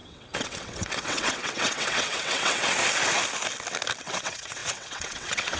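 Close-up rustling and crinkling of a plastic bag and hands handling it, full of small clicks and crackles, starting abruptly about half a second in, as bread pieces are tipped onto a wooden feeder platform.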